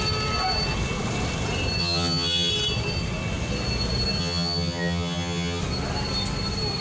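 Busy market-street ambience: a steady low rumble of traffic and crowd with indistinct voices in the background. A brief high-pitched toot sounds about two seconds in.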